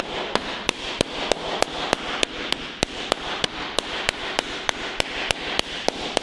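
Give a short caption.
Flat hardwood slapper striking a sheet of low carbon steel laid over a lead-shot bag.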